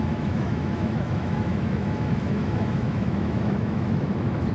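Steady low rumble of cabin noise inside a Boeing 787-8 airliner descending to land: engine and airflow noise heard from a seat over the wing.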